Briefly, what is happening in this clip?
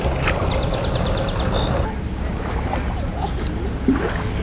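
Fishing reel handled and cranked: a couple of sharp clicks.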